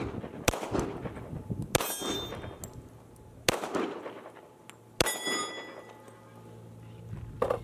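Five pistol shots from a Glock 23 in .40 S&W, spaced about one to one and a half seconds apart, firing handloads primed with small rifle primers. After two of the shots a steel target rings on. Near the end come two lighter clicks.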